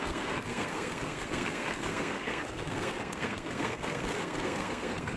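Aerial fireworks going off close overhead: a dense, continuous crackling with irregular sharp bangs throughout.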